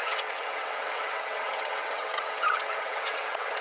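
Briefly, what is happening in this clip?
Scattered rustling, scraping and small clicks of dirt and debris being cleared by hand out of a wooden rabbit cage.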